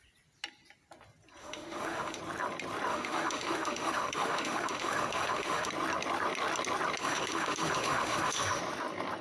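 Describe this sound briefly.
A sectioned TVS 50 two-stroke moped engine being turned over by hand: the spinning flywheel, crank and gears clatter with rapid clicking. The sound comes in two spells.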